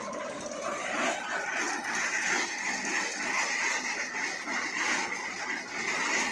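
Single-cylinder Honda GX petrol engine running a belt-driven cement mixer, steady and very noisy, going too fast for the mixer. Near the end a hand works the engine controls and the sound begins to fall away as the engine is shut down.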